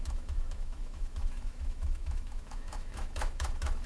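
Sponge dabbing acrylic paint through a stencil onto a journal page: a quick, uneven run of soft taps.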